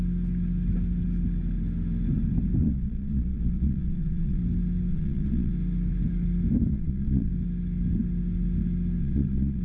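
A fishing boat's engine running steadily with a constant low hum, with wind on the microphone.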